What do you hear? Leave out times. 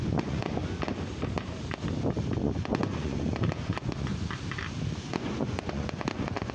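Aerial fireworks bursting: a rapid, irregular string of sharp pops and crackles over a constant low rumble.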